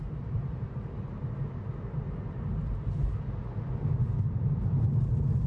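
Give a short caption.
Steady low rumble of a car's engine and tyres heard from inside the cabin while driving, with a few faint clicks and knocks.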